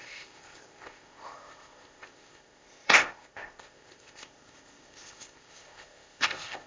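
A loud, sharp knock about two and a half seconds in, a softer one just after, and another sharp knock near the end, over quiet room sound with a faint steady hum.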